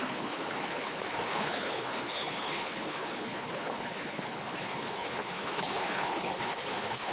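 Outdoor ambience with a steady, high-pitched insect drone, and a few short high chirps and clicks near the end.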